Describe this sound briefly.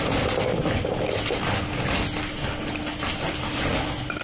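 White school chalk crushed under a rolling pin on a hard board.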